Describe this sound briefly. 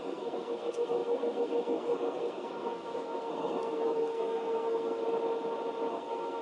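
Cabin noise inside a jet airliner on approach: the steady rush of airflow and engines, with a steady hum running through it.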